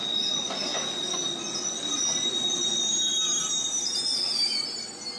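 A train passing, its wheels squealing on the rails in high, steady thin tones over the rumble of the cars; the sound cuts off suddenly near the end.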